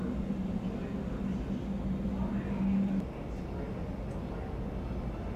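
Airport apron noise: a steady low rumble of aircraft and ramp equipment, with a droning hum that cuts off suddenly a little past halfway.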